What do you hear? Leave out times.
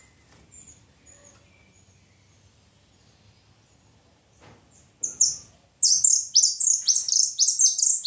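Caged saffron finch singing: soft high chips.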